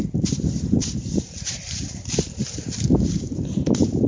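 Dry hay rustling and crunching against the phone's microphone in short irregular crackles and knocks as the camera is pushed and dragged over a hay bale.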